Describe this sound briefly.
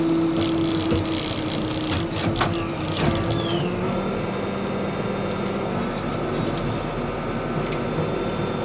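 Backhoe loader's diesel engine running as the backhoe digs.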